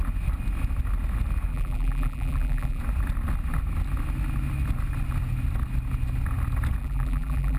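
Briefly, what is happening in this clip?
Off-road vehicle engine running steadily while driving a trail, its pitch drifting a little lower and higher, over a constant rushing hiss.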